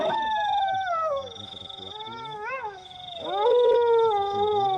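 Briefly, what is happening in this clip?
Several dogs howling together, their long howls overlapping and falling in pitch, in about four bouts with short rising yips between. A steady, pulsing high trill runs underneath.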